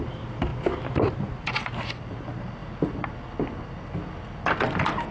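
Handling noise from a handheld camera being carried: irregular short clicks and knocks, bunched about one and a half seconds in and again near the end.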